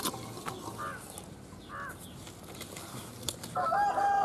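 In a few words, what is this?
rooster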